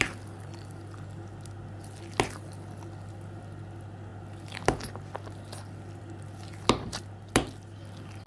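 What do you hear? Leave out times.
Fingers pressing and squishing wet, grainy jelly slime in a glass bowl, giving scattered sharp wet pops and clicks, with a steady low hum underneath.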